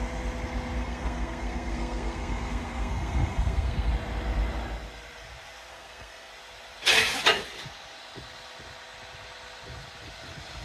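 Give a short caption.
Volvo EW160E wheeled excavator's diesel engine running steadily, with a few sharp knocks.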